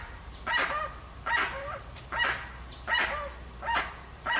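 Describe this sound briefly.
Guan (jacu) calling.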